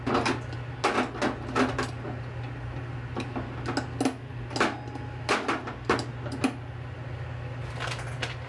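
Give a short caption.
Kitchen work sounds: irregular clicks and knocks of utensils and dishes being handled.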